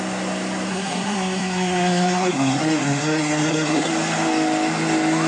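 Diesel pickup engine running hard under load while pulling a sled, a steady drone with a faint high whine rising in pitch. About two and a half seconds in, the engine note dips and wavers, then holds steady again, a little louder.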